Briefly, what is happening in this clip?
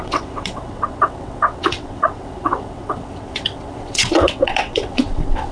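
Guinea pigs nibbling and pawing at a plastic step stool.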